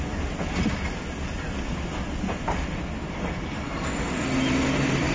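Passenger train rolling slowly along a station platform, heard from an open coach window, with a few clicks of the wheels over rail joints. About four seconds in, a steady low hum joins the rumble.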